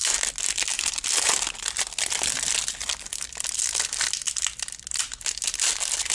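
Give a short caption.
Foil trading-card pack wrappers being torn open and crinkled by hand.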